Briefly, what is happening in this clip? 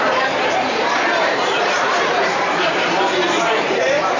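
Crowd chatter: many people talking at once, overlapping voices that run on at a steady level in a large indoor hall.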